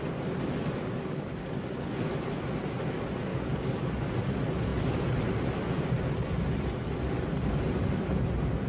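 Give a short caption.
Steady rain falling, an even hiss.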